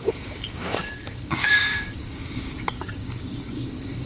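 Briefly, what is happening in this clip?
Insects chirping steadily, crickets among them.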